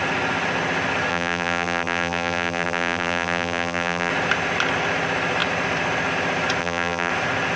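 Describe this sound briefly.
Steady mechanical hum of a running motor or fan.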